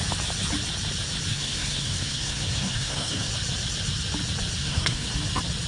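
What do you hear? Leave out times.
A steady high hiss with a low rumble, and a few faint clicks and rustles.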